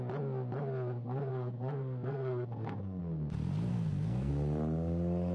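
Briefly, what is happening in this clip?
Honda City's four-cylinder engine sounding through an HKS burnt-tip free-flow muffler with the silencer and resonator removed.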